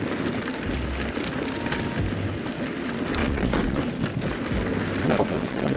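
Mountain bike riding fast down a dirt trail: wind buffets the chest-mounted microphone over the steady rolling noise of the tyres, with scattered sharp clicks and knocks as the bike rattles over bumps.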